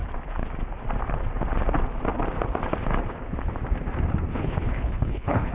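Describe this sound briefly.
Mountain bike running fast down a dry dirt trail, heard through a helmet camera's microphone: wind rushing over the mic, tyres crunching on dirt and many sharp clatters from the bike over bumps.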